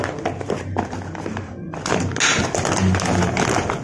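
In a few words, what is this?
plastic bag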